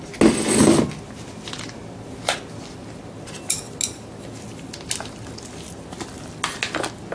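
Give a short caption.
Chopsticks and dishes clicking and tapping lightly.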